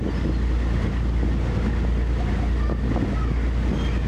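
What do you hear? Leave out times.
Wind buffeting the microphone on a moving ferry, over a steady low rumble of the ferry's engine and water.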